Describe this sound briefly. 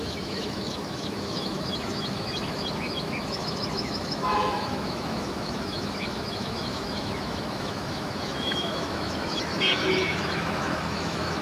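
Distant EMD WDP4 diesel locomotive approaching, its engine a steady low drone.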